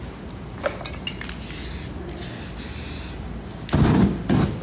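Aerosol spray-paint can hissing for about two seconds, then two loud deep whooshes near the end as the spray is lit into a burst of flame over the wet paint.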